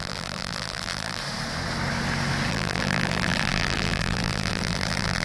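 Vehicle engines running as a van and then a small goods truck drive through shallow floodwater, tyres splashing and spraying water. The sound grows louder as the truck comes up and passes close, with a fast rattling from its engine.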